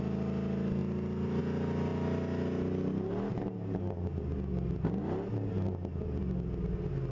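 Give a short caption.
A 1997 Ford F-150's 4.6-litre V8 idling through a 3-inch Flowmaster three-chamber exhaust.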